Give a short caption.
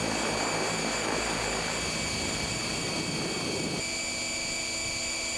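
Electric stretched Align T-Rex 600 radio-controlled helicopter in flight, heard from a camera slung beneath it: a steady high whine from the motor and drive with the rotor sound.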